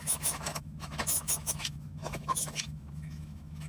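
Ratchet wrench with a 10 mm socket clicking in quick runs, about six clicks a second, as it backs off nuts. The clicking stops about two seconds in, and a few softer scrapes of the nuts being handled follow.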